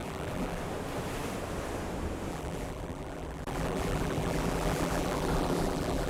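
Ocean surf rushing in foaming sheets over a rocky shore, a steady wash of water with some wind on the microphone. It breaks off abruptly a little under three and a half seconds in and picks up again slightly louder.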